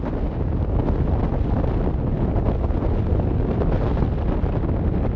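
Strong wind buffeting the microphone of a camera mounted on a moving vehicle: a loud, steady low rumble with constant rapid flutter.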